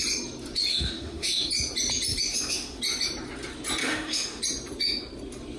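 Small pet parrots chirping in a rapid run of short, high-pitched calls that stops a little after four and a half seconds in.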